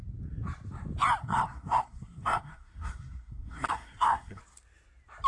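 A Pomeranian yapping: a string of about eight short, sharp, high-pitched yaps in irregular bunches, the loudest near the end.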